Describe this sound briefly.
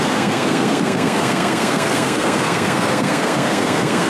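A river in full flood: a fast, muddy torrent of churning floodwater rushing with a steady, unbroken noise.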